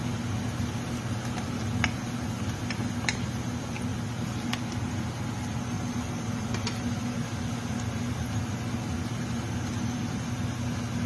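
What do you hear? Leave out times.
Steady low mechanical hum of a running motor or fan.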